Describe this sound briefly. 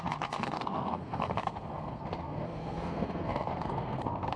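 Subaru Impreza rally car at full throttle, passing and pulling away, its flat-four engine note slowly fading as it goes. Quick crackles run through the engine sound.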